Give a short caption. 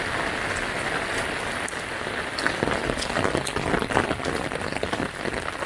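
Steady rain, with many drops striking in dense, irregular succession.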